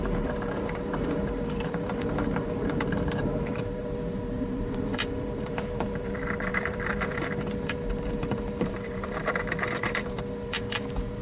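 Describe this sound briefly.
Hex-key screws being undone from the metal back panel of an instrument case.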